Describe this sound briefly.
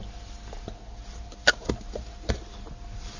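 Metal parts of a Hilti TE700 clinking and knocking as they are handled and set down on a workbench.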